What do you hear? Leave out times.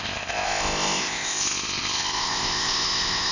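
Gas string trimmer running at working throttle while cutting grass along a curb and sidewalk edge. Its engine pitch sags and climbs back several times as the throttle is eased and reopened.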